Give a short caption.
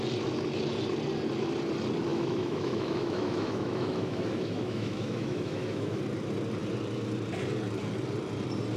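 Several 350-class inboard racing hydroplanes with 350 cubic-inch V8s running at speed together, a steady engine drone that holds at an even level throughout.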